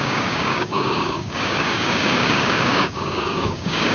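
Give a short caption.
A person blowing into a smouldering tinder bundle to coax the ember into flame.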